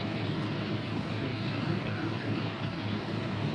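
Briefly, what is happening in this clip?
The P-61's two Pratt & Whitney R-2800 radial engines running steadily during warm-up after start, an even drone with a strong low hum.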